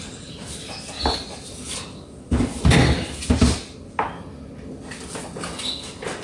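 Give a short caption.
A few knocks and clatters of objects being handled in a room.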